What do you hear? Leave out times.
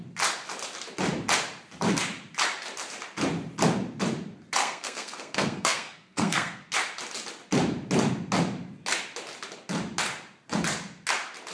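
Step team stepping.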